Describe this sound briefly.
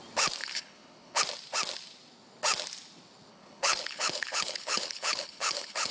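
Airsoft MP5 electric gun firing single shots on semi-automatic, each a sharp crack: four spaced shots.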